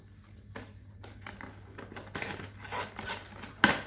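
Cardboard packaging of an action camera box being handled and pried open by hand: rustling and scraping that grows busier, with a sharp tap about three and a half seconds in.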